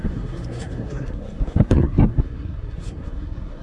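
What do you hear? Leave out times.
Motorcycle running at low speed over a rough dirt track, the engine steady underneath and repeated sharp knocks and rattles as the bike jolts over bumps.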